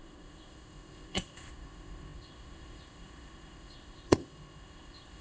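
Two sharp shots from an air rifle, about three seconds apart, the first with a brief ringing tail.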